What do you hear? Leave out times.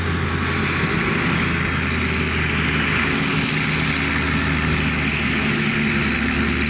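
Claas Jaguar 970 self-propelled forage harvester chopping maize, its engine and chopper running steadily under load.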